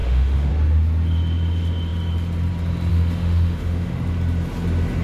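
A large diesel engine idling: a low, steady hum.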